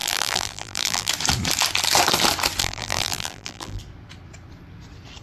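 A foil Topps Chrome trading-card pack wrapper being torn open and crinkled by hand, a dense crackle that stops about three seconds in.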